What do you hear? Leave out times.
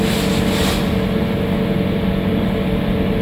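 CNC milling machine humming steadily, with a few constant tones, as its Z axis slowly feeds a drill bit down onto the tool-length setter for an automatic tool-length measurement.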